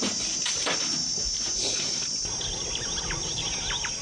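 Insects shrilling steadily in dry bush, with a few short knocks in the first second. About halfway through, the shrill drone drops and faint bird chirps come in.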